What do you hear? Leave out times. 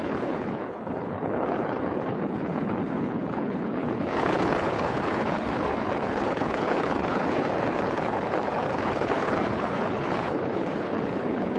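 Wind noise from the airflow over the camera microphone of a paraglider in flight.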